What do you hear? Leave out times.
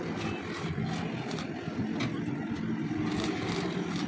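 Steady low hum of a stick-welding set, with scattered sharp crackles and ticks from the arc and electrode work on the steel gate frame.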